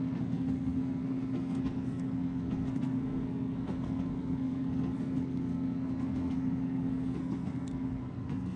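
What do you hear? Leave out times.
Diesel train running along the line, heard from inside the carriage: a steady engine hum with running noise.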